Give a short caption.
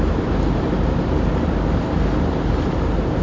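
Steady drone of a boat's engine with water rushing past the hull and wind buffeting the microphone, unchanging throughout.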